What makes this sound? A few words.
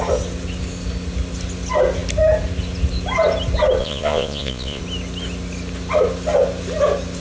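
dog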